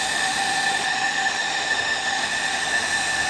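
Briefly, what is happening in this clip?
Single-phase electric motor spinning a sandpaper disc, running with a steady high whine.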